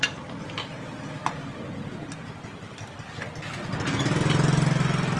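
Small sharp clicks and taps of hands handling the EHT anode cap and its lead on a CRT picture tube. From about halfway a low engine-like drone builds up and holds, the loudest sound, near the end.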